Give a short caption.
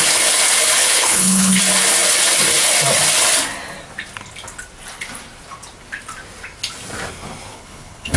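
Water running from a bathroom wall tap, with splashing as a person washes his face.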